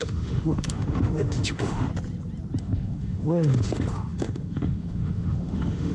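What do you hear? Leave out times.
Stones and pebbles knocking and clattering as rocks on a rocky shore are turned over by hand. Short sharp clicks come scattered and irregular over a steady low background noise.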